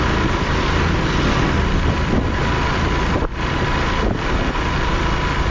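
Small motorcycle's engine running steadily while riding at road speed, heard from the rider's seat, with wind and road noise over the chest-mounted microphone.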